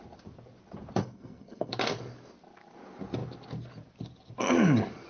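Small metal trigger parts of an ISSC MK22 being handled: scattered clicks and light scraping as the hammer spring and strut are worked loose, with a louder, short sound of falling pitch about four and a half seconds in.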